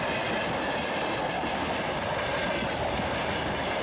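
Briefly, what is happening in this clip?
Freight train of covered hopper wagons rolling past close by: steady rumble and clickety-clack of wheels over rail joints, with a thin high squeal from the wheels.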